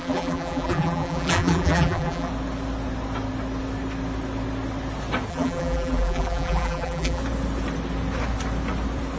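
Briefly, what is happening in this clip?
Diesel excavator running steadily under load, with a hum from its hydraulics that shifts in pitch as it works.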